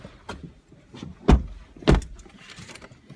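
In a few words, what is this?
handling noise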